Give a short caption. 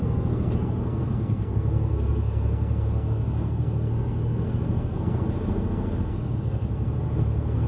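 Diesel engine of a long-nose semi truck running steadily while driving in slow traffic, heard from inside the cab with a deep, even drone.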